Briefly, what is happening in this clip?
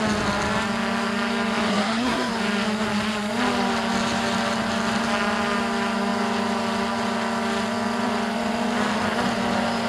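Hubsan H109S X4 Pro quadcopter's motors and propellers whining steadily in flight, heard up close from its onboard camera.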